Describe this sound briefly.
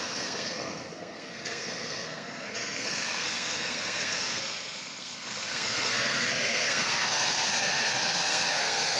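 Blowtorch flame burning with a steady rushing hiss as it scorches the wood of a beehive box to clean it. It dips briefly a couple of times.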